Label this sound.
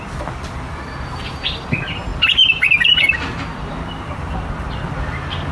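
bird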